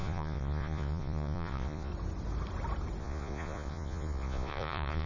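Water sloshing and splashing around a landing net worked by a wading angler, with louder splashes near the end as the net is lifted clear of the water. A steady low wind rumble on the microphone sits under it.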